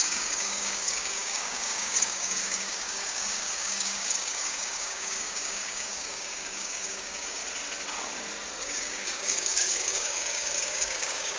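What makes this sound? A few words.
airplane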